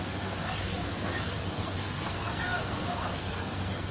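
Open-deck ambience: a steady, even hiss of outdoor noise with a low hum underneath and faint distant voices.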